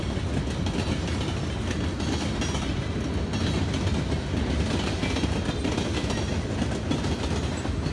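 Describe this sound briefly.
Freight train cars rolling past close by: a steady noise of steel wheels on the rails.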